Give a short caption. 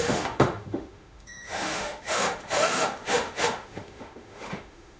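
Compact Metabo cordless drill-driver run in a series of short bursts against the plastic end of a sealant cartridge.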